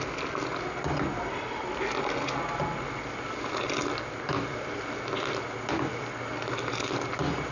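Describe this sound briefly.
Steel ladle knocking and scraping against an aluminium saucepan at irregular intervals, with liquid splashing, as simmering milk tea is scooped up and poured back from a height to beat it.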